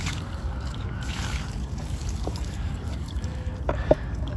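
Water poured from a plastic bag into a carp cradle over the fish, splashing and trickling for about the first two seconds.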